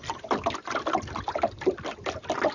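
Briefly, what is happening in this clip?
Water splashing and small irregular knocks around a small wooden fishing canoe, many short sounds one after another.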